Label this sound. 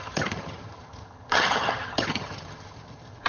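fireworks cake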